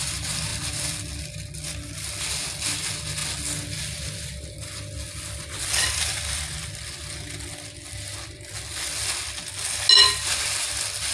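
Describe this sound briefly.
Clear plastic food gloves crinkling and raw minced meat squishing as meatballs are rolled and pressed firmly by hand, over a low steady hum.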